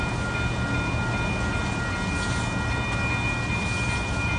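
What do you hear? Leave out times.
Railroad grade-crossing bell ringing steadily over the low rumble of the train that has just passed.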